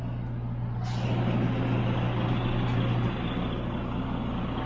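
Semi-truck diesel engine running with a steady low hum, heard from inside the cab. About a second in, a short hiss of released air, typical of the truck's air brakes.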